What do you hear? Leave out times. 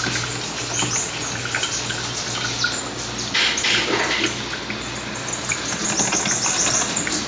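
Birds chirping in repeated bursts with a rooster crowing, over a low steady hum and the gurgling of an electric drip coffee maker brewing.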